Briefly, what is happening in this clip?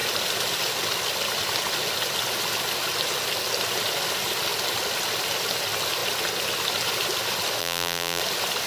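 Small stream running over rocks and around ice shelves, a steady, even babbling of water.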